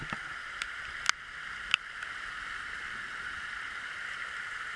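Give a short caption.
Floodwater rushing during a heavy rainstorm, a steady watery rush with scattered sharp ticks of raindrops hitting the camera.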